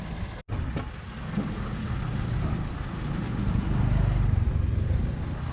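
Street traffic noise, with a vehicle's engine rumble growing louder past the middle. The sound cuts out for an instant about half a second in.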